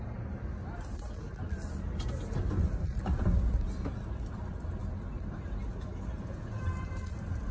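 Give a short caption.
Steady low rumble of engine and road noise heard from inside a car moving slowly through city traffic.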